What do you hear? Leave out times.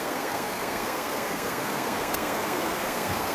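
Steady rushing of a wide, shallow river running over a gravel and cobble bed.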